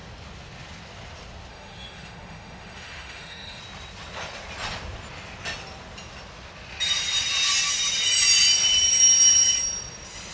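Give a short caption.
Freight cars of a Union Pacific mixed freight rolling past: a steady low rumble with faint clacking of wheels over the rail.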